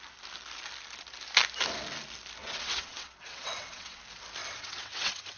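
Clear plastic packaging bag crinkling and rustling in irregular bursts as a garment is handled and pulled out of it. There is one sharp, louder crackle about a second in.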